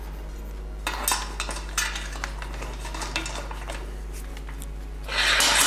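Sliding-hammer bearing puller at work in a bicycle frame's bottom bracket bearing: repeated metal clinks, scrapes and light knocks as the hammer is slid along its rod. Near the end a louder, even noise comes in over it.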